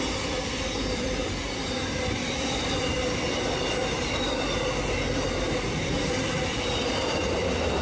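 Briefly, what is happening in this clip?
Container freight train's wagons rolling past close by: steady running noise of steel wheels on the rails, with faint high-pitched wheel squeal.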